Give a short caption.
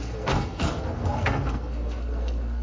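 Door and handling knocks.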